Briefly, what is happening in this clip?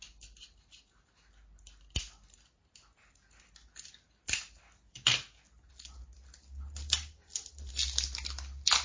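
Small metal tin of soldering-iron tip tinner being opened by hand: a few sharp clicks of the tin.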